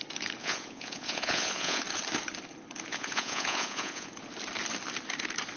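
Paper wrapping being torn and crumpled off a parcel by hand: continuous crinkling and ripping, easing briefly about two and a half seconds in.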